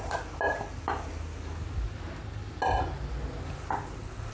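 Cooking utensils knocking against a steel bowl and a non-stick kadai as mashed potato is scraped out of the bowl and broken up in the pan: about seven sharp clinks and knocks, some with a short metallic ring, the loudest a little past the middle.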